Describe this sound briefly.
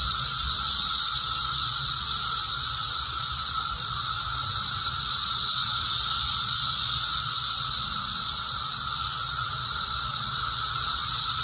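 Brood X periodical cicadas chorusing: a steady, unbroken high-pitched drone that swells slightly now and then.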